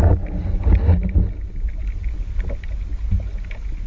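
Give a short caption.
Muffled underwater noise picked up through a GoPro's waterproof housing: a low rumble of water movement with faint crackling throughout.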